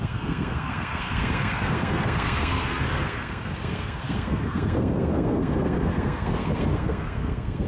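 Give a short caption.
Wind buffeting the phone microphone over passing road traffic.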